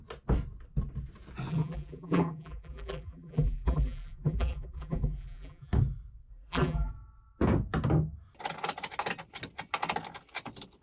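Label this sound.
woodwork clamping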